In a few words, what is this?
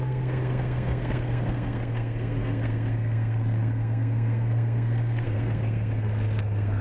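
motorcycle engine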